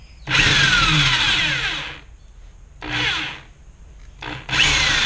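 Corded electric drill driving a square bit into a stripped Phillips-head fuel-injector screw, run in three trigger bursts: a long one of about a second and a half, a short one, then one of about a second. The motor's pitch falls away after each release. The bit is not yet biting well enough to free the stripped screw.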